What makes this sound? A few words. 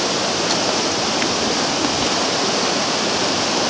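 waterfall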